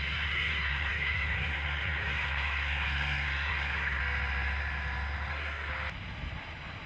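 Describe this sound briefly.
ALLTRACK tracked carrier's engine running steadily as it crawls over snowy ground, with track noise.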